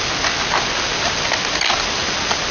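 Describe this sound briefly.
Irregular sharp clicks and small cracks of a Swiss Army knife blade cutting into a wooden stake.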